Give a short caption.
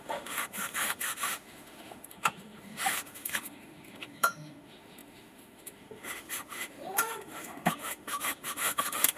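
Raw chicken being cut on a boti, a fixed upright curved blade: irregular spells of short clicking, crunching and scraping sounds as the meat and bone are pushed through the blade.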